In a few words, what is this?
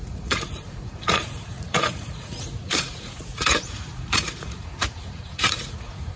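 impacts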